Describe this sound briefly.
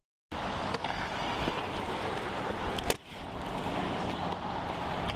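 Stunt scooter wheels rolling fast over concrete, heard close with wind buffeting the microphone.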